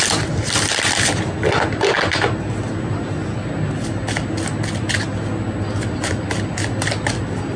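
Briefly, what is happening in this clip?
A tarot deck being shuffled by hand.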